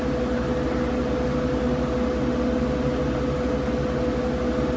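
Steady machine hum with a constant mid-pitched tone over a low drone.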